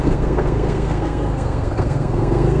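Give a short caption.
Honda Pop 110i's small single-cylinder four-stroke engine running steadily as the motorcycle rides along.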